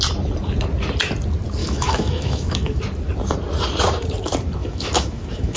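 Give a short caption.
Two people biting and chewing crispy fried chicken, with scattered sharp crunches and wet mouth sounds.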